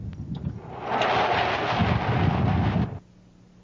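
Motor-driven rotary drum made from a plastic barrel starting up: a low rumble builds, a loud rushing noise joins it about a second in, and both stop abruptly about three seconds in.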